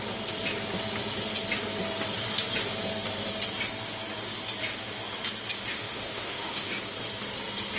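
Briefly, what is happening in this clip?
Ryobi 3302H two-colour sheetfed offset printing press running: a steady mechanical hiss and whir with a regular run of clicks from the sheet feeding and rollers.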